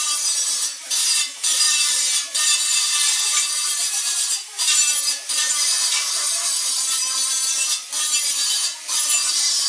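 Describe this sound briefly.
Handheld angle grinder grinding down a welded sheet-steel rust repair panel: a steady, high, rasping grind broken by about ten brief dips.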